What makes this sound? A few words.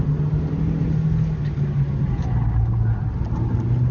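car engine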